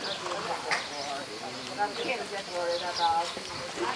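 A horse's hoofbeats on sand arena footing as it is ridden, with sharper knocks about one and two seconds in. A person's voice sounds in the background in the second half.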